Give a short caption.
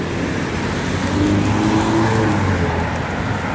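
Road traffic on a wet, slushy street.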